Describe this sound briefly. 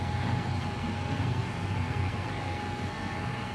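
Six-nozzle jerrycan filling machine running with a steady mechanical hum and a faint steady whine over it.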